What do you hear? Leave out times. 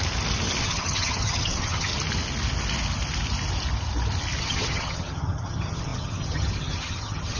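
Water showering from a watering can's rose onto plants and soil.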